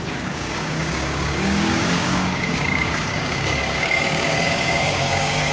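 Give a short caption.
Street traffic.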